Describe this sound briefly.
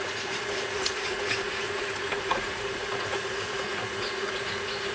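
Electric kitchen mixer running steadily on a medium setting, stirring banana bread batter with an even motor hum.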